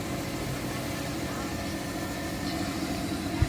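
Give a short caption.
A steady, low engine hum, like a motor idling.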